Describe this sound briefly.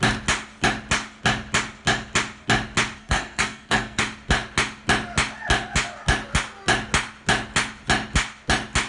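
Two hand hammers striking a steel gyuto blade in turn on a steel-post anvil.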